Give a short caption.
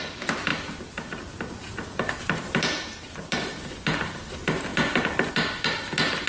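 Hand tools and head bolts clinking and clicking on the cylinder head of a 2001 Yamaha WR250F engine as the head is bolted down.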